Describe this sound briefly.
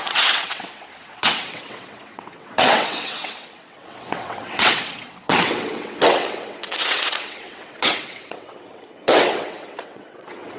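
Fireworks bursting overhead: about a dozen sharp bangs, irregularly spaced, each trailing off in an echo.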